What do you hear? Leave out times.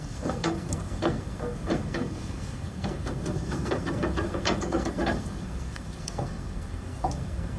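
Irregular metallic clicks and clanks from valve handles and levers being worked on a fire engine's pump panel, over a low steady rumble.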